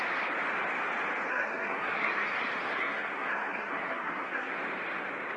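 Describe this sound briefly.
Large audience laughing and applauding in response to a joke.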